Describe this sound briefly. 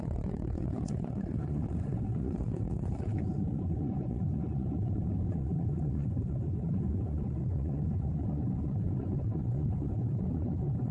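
Steady low roar of a four-engined Boeing 747 in flight, heard inside the passenger cabin: engine and airflow noise with a faint steady tone and a few brief clicks.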